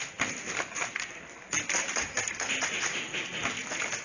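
Scattered sharp clicks and knocks at an uneven pace of several a second, the loudest a little under two seconds in.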